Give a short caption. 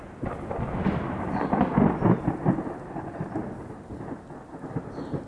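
Rolling thunder.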